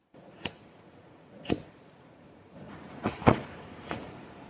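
A handful of sharp clicks or knocks, spaced about a second apart, over a faint hiss that grows into a louder rustling noise in the second half.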